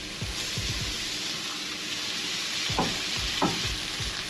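Chopped onions sizzling in melted butter in a hot pan as they begin to caramelize, with the butter browning. Two sharp knocks of the stirring utensil against the pan come about three seconds in.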